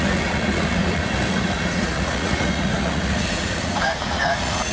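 Freight cars of a CSX train rolling past close by: a steady rumble and rattle of steel wheels on the rails, with a thin high wheel squeal running through it.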